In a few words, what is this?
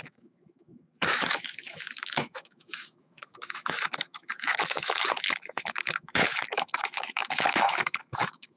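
trading cards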